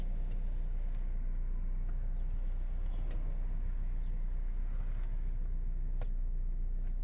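Steady low outdoor rumble, with a few faint ticks and one sharper click near the end.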